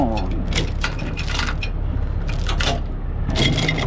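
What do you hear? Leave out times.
Heavy steel tow chains clanking and rattling against hooks and the truck's frame as they are hooked up, in irregular sharp clinks, over a steady low engine idle.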